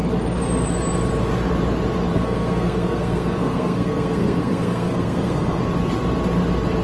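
Steady hum of a city tram standing at the stop, with a faint steady whine that sets in about half a second in.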